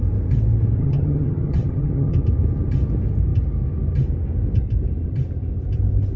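Steady low rumble of a car's engine and tyres on concrete pavement, heard from inside the cabin while cruising, with short light ticks scattered through it.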